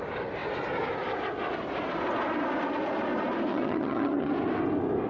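Kawasaki T-4 jet trainer's twin turbofan engines as the jet passes by, a loud continuous rushing with a sweeping, phasing quality. It grows a little louder in the second half.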